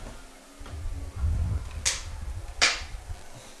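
Handling noise as a phone and its add-on microphone are moved about: a low rumble with two sharp clicks a little under a second apart, midway through.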